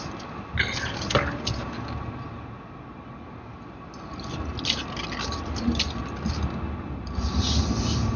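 Car cabin sounds: a few small clicks and rubs from handling, then low engine and road noise building from about halfway through as the car pulls away.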